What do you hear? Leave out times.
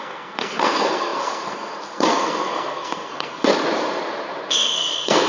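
Tennis ball struck by a racket and bouncing on an indoor hard court, sharp pops in a steady rally rhythm.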